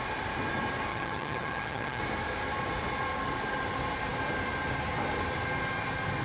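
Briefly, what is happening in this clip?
Ganz-Mávag metro railcar running between stations, heard from inside the car: a steady rumble of wheels on rail with a steady whine held over it.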